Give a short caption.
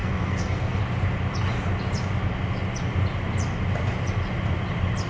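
Kanto Railway KiHa 0 diesel railcar's engine running, a steady low drone, with short high chirps scattered over it.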